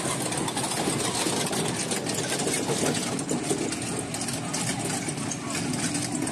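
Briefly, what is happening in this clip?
Small compact tractor's engine running steadily close by as it pulls a train of plastic-drum carriages.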